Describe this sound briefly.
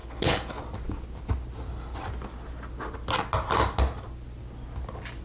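Plastic Lego bricks and plates clicking and clacking as they are handled and pressed together, in irregular sharp clicks, over a low steady hum.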